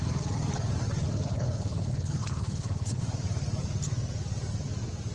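Steady low engine rumble, like a motor vehicle running nearby, easing slightly near the end. A few faint, short high chirps or ticks come about two and a half, three and four seconds in.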